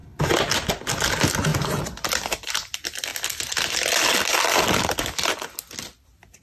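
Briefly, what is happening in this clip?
Plastic wrapper of a Panini Elite basketball card pack being torn open and crinkled by hand.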